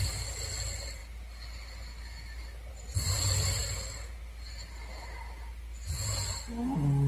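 A woman snoring: three snoring breaths about three seconds apart. The last ends in a voiced snore that slides down in pitch, the loudest sound here.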